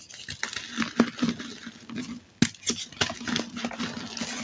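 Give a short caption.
Hands crushing and squeezing crumbly reformed gym chalk mixed with glitter.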